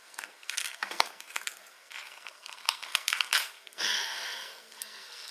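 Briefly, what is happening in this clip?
Crackling and crunching of a large Australian red rock lobster's shell being broken and pulled apart by hand: a run of sharp cracks.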